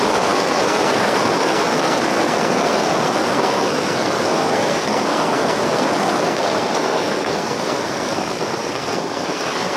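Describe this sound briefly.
Steady rush of wind over the on-board microphone of a Yamaha XT1200Z Super Ténéré motorcycle riding at speed.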